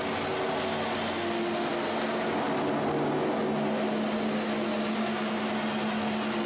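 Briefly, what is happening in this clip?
Steady hum and hiss of steel-pipe mill machinery at an ultrasonic testing station.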